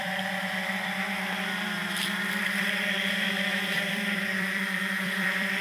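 Autel X-Star Premium quadcopter hovering close to the ground, its four propellers giving a steady buzzing hum whose pitch wavers slightly. A single short click about two seconds in.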